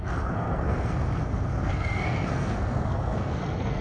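Wind rushing over a camera microphone held out in the airflow of a tandem paraglider in flight: a loud, steady rumble.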